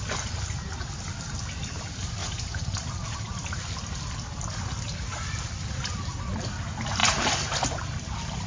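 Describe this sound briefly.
Water splashing and trickling around flooded tree roots as macaques move through it.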